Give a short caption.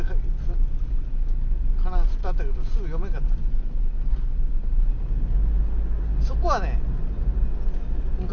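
Steady low rumble of a vehicle driving on a road, engine and tyre noise.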